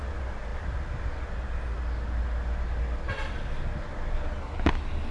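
Steady low background rumble of road traffic, with a short horn toot about three seconds in and a sharp click about four and a half seconds in.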